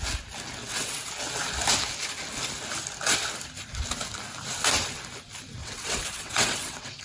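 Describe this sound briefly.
Clear plastic sheeting crinkling and rustling as it is handled.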